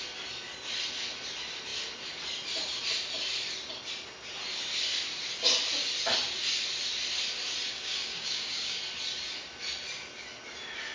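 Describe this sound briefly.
Many birds chirping and squawking in a continuous dense chatter, with a faint steady hum beneath and a couple of brief knocks.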